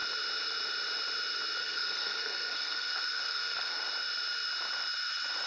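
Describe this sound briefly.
Workshop machinery running with a steady high whine over a hiss.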